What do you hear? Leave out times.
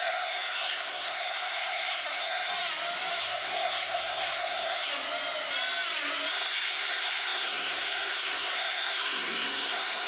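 Handheld electric power planer and electric sander working a wooden stair-rail post, the motor pitch wavering up and down as the tool loads into the wood.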